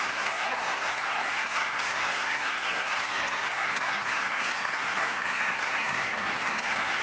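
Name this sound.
applause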